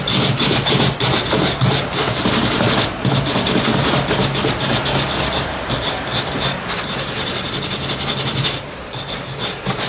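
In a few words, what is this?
shoe brush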